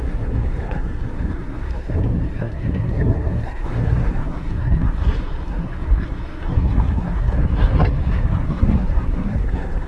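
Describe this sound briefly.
Wind buffeting the microphone and water splashing around a small boat's hull, with a few sharp knocks as the landing net holding the zander is brought aboard.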